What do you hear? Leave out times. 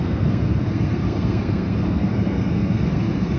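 Automatic car wash heard from inside the car.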